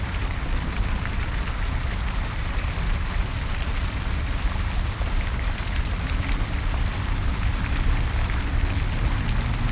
Washington DC, Dupont Circle, Dupont Circle Fountain
USA, Virginia, Washington DC, Fountain, Binaural